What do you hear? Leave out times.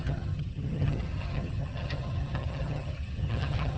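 Wind buffeting the microphone: a constant low rush that rises and falls in gusts.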